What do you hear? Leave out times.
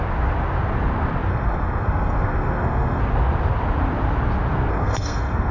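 A golf tee shot.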